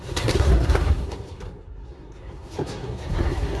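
Homing pigeons cooing in a loft, with a loud burst of rustling noise about half a second in.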